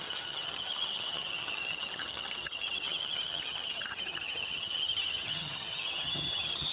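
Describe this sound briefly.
Laysan albatross chick begging to be fed: a high, quavering squeal held almost without a break.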